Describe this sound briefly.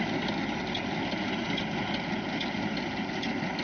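Landini 4-070 tractor's diesel engine running as it pulls a Pöttinger manure spreader at work, slowly fading as the tractor drives away, with a constant light clattering and ticking from the spreader.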